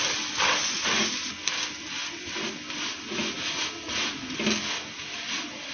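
Butter sizzling under a kulcha on a hot iron tawa, with soft uneven pats as the flatbread is pressed down by hand.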